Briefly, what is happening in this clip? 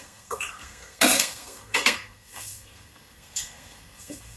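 Metal spoons and chopsticks clinking against bowls and dishes at a meal: a series of separate sharp clinks.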